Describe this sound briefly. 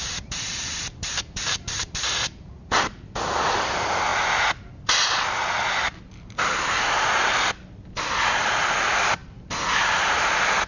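Gravity-feed airbrush spraying in repeated passes.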